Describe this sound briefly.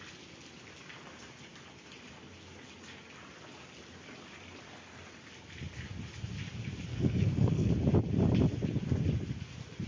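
Heavy rain falling on a corrugated sheet roof and a waterlogged yard: a steady, even hiss.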